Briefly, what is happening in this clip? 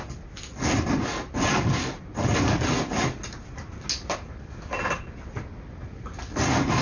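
A file rasping across the cutter teeth of a chainsaw chain: hand-sharpening strokes at an uneven pace, about a dozen of them.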